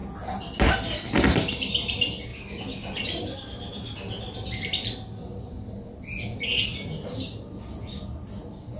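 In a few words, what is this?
bird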